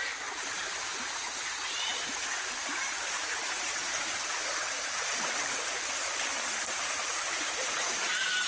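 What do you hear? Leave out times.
Shallow jungle stream running over stones: a steady rushing hiss of water. A few short high calls sound over it.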